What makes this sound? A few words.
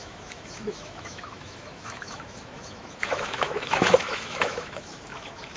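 fish splash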